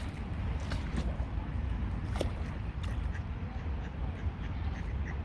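Waterfowl calling in short quack-like notes over a steady low rumble. A few sharp clicks come just after the start and one about two and a half seconds in.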